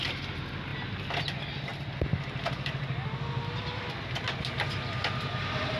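Steady low rumble of a motor vehicle engine running, with a few sharp clicks, the loudest about two seconds in.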